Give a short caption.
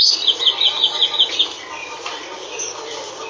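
Cinereous tit (glatik wingko) singing.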